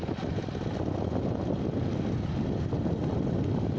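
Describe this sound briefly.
Motorcycle running at road speed, its engine hum mixed with steady wind noise on the microphone.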